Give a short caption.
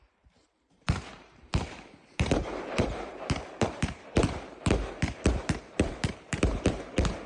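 Consumer fireworks cake (multi-shot battery) firing.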